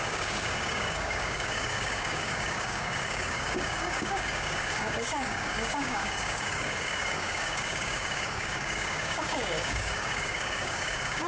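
Steady room noise, likely from a running electric fan, with a few brief soft vocal sounds and small clicks of a spoon against a ceramic bowl as a toddler eats. The vocal sounds come in two short clusters, around the middle and again near the end.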